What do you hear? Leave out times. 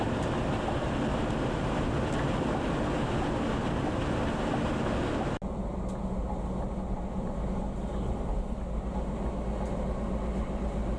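Scania bus running at highway speed, heard from inside the cab: a steady engine drone with road and wind noise.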